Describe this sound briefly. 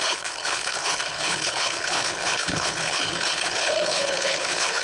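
Small 300 RPM geared DC motor switching on and running with a steady, rapidly ticking gear whirr, its speed set through PWM by the controller.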